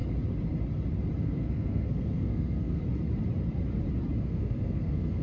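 Jet airliner cabin noise in flight: a steady low rumble of engines and airflow, heard from a window seat.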